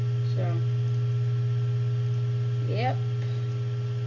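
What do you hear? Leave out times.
Steady low electrical hum, mains hum picked up by the recording, with a few faint brief voice sounds over it.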